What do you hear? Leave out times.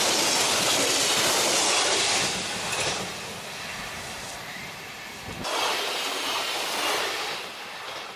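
Alstom Coradia LINT diesel railcar passing close by.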